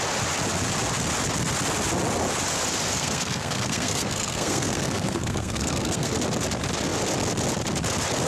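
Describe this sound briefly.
Cyclone-strength wind and driving rain blasting the microphone: a loud, unbroken rushing noise that never lets up.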